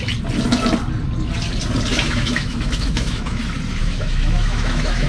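Water running from a garden hose nozzle into a plastic bucket, filling it, in a steady rush. A low rumble grows in underneath near the end.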